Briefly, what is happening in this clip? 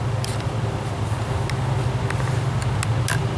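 Scattered light clicks and knocks from handling a homemade PVC-prod crossbow while it is being cocked.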